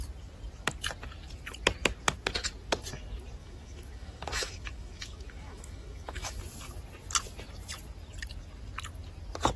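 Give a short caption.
People eating with spoons from plates: scattered light spoon clicks and scrapes with quiet chewing.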